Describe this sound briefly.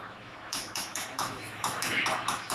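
Stylus tapping and clicking on the screen of an interactive writing board during handwriting.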